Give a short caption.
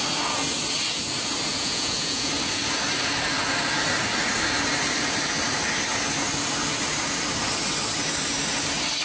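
A 20 kW fiber laser cutting 45 mm carbon steel plate: a steady, loud hiss of the assist-gas jet blowing molten metal through the cut.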